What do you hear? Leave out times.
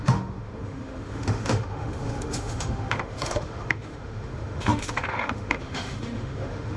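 Food-prep handling noises: scattered clicks, knocks and clinks of utensils and bowls being moved about, over a steady low hum, with voices in the background.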